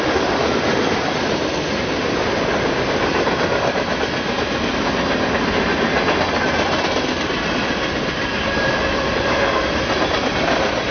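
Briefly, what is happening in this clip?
Diesel locomotive's five-chime Nathan K5LLA air horn blowing in long blasts with short breaks.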